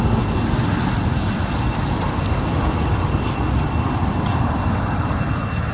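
Steady rumbling background noise, heaviest in the low end, with a faint thin high whine above it; it eases slightly near the end.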